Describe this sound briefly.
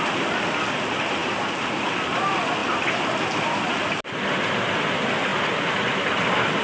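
Heavy monsoon rain pouring down steadily, an even hiss of water falling on lawn and hard surfaces.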